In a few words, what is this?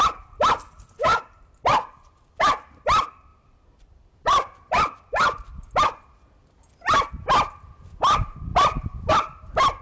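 dog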